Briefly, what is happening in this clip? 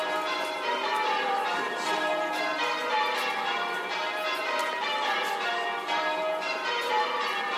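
Change ringing on a ring of eight church bells in a cathedral bell tower: the bells strike one after another without a break, their order shifting from row to row.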